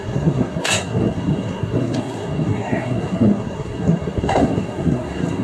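Metal parts and hand tools clicking and knocking during hands-on work in a car's engine bay: three sharp clicks, the loudest about a second in, over low shuffling and rustling.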